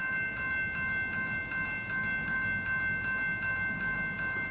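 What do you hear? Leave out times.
Railroad crossing warning bells ringing continuously, a steady high-pitched ringing that signals an approaching train while the gates lower.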